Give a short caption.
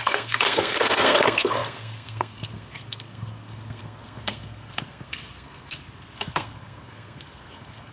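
Rustling and crinkling handling noise in three stretches, with scattered small clicks, from a gloved hand working close to the microphone among the automatic transmission's shift solenoid wiring.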